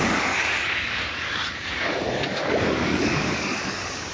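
Small waves breaking and washing up a shingle beach, a rushing hiss of foaming surf that surges twice and fades near the end.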